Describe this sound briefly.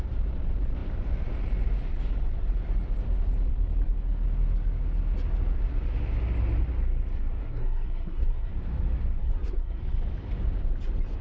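Isuzu Giga truck's diesel engine running under way, heard from inside the cab: a steady, deep drone with scattered small clicks.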